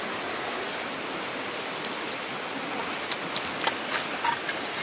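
Rushing river water, a steady even wash, with a few light clicks and knocks in the middle.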